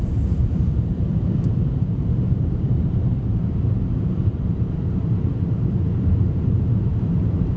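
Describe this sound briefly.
Steady engine and tyre rumble heard inside a moving car's cabin.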